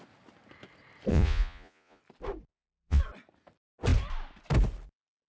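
Punches and blows landing in a staged fistfight: five heavy, thudding hit sounds, the last three coming quickly one after another.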